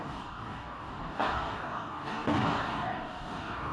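Two sharp puck impacts in an ice hockey game, about a second apart. The second is louder and rings on in the rink.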